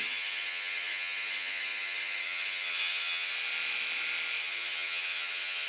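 Cordless dog clippers with a number 10 blade running with a steady buzz as they shave the short hair on a poodle's muzzle, then switched off abruptly near the end.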